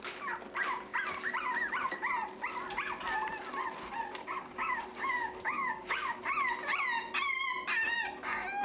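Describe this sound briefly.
A litter of six-week-old Cavalier King Charles Spaniel puppies whining and yipping.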